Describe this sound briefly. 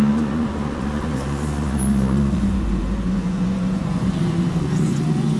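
Small car engine running while driving in stop-start city traffic, heard from inside the cabin, its pitch shifting in steps.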